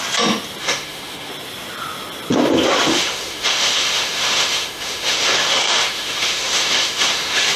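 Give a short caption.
Parts of a bicycle repair stand being unpacked.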